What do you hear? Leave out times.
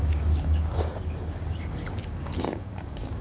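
Eating close to clip-on microphones: chewing, with metal spoons clicking and scraping against bowls again and again, over a steady low hum.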